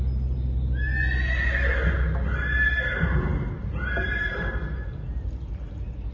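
Young grey PRE stallion neighing: a long whinny in three drawn-out pulses, starting about a second in.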